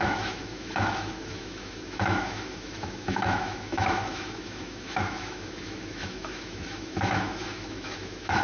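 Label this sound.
frying pan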